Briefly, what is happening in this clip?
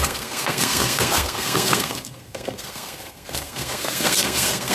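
Zippers being pulled and nylon fabric rustling as an Under Armour Undeniable 5.0 duffel bag is handled and a pair of sneakers is packed into it, with irregular scrapes and light knocks.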